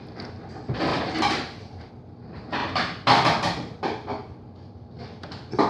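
Kitchen clatter: dishes and cupboard doors handled at a counter, in several short bursts.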